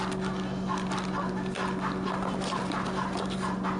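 Light handling noise from a camera battery charger being taken from its plastic bag: soft crinkling and scattered small clicks, one sharper click a little under two seconds in, over a steady low hum.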